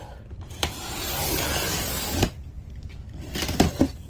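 Box cutter slicing along the packing tape on a cardboard box: one long hissing cut of about a second and a half that ends with a sharp click, followed by a few clicks and knocks of the cardboard near the end.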